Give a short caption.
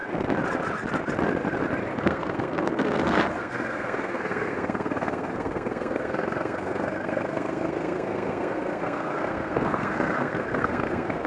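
Go-kart engine running hard, heard onboard, its pitch rising and falling again and again as the kart accelerates and slows through the corners, with a few sharp knocks.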